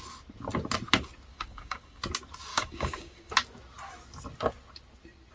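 Scattered light taps and clicks of hands pressing and patting on a stamping tool's clear acrylic plate, then the hinged plate being lifted open. The taps come at an irregular pace.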